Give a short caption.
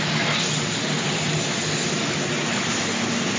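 Forenta Bantam lay-down steam press running with a steady hum.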